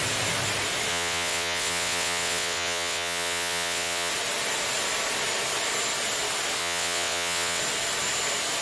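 Dyson Airwrap with its curling barrel running, blowing air steadily while a lock of hair is wound around it: an even rush of air with a faint thin high whine over it.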